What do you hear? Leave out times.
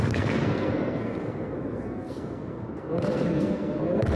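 A football being kicked and hitting hard surfaces in a large, echoing covered court: over a dozen sharp thuds at irregular intervals, each ringing out in a long reverberant tail.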